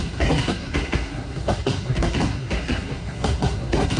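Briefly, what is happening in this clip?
A blue-and-cream Sobu/Yokosuka Line electric commuter train pulls into the platform alongside, its wheels clattering over the rail joints.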